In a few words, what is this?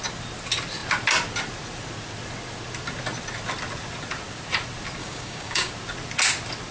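computer parts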